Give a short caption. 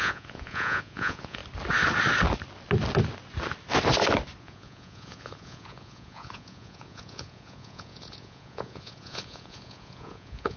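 Small cardboard product box being handled and opened.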